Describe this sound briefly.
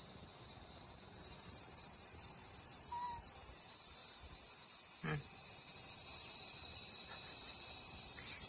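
Steady high-pitched chirring of insects.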